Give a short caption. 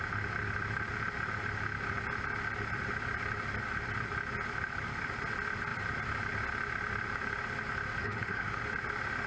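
Avian Adventurer homebuilt light aircraft's engine and propeller running steadily in cruise flight, a constant drone with no change in pitch, picked up by a GoPro mounted on the outside of the airframe.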